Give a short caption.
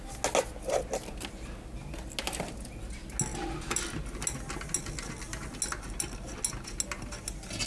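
Light metallic clicks and taps, about a dozen at irregular intervals, as hands work an electric water heater's heating-element flange loose from the tank, metal knocking on metal.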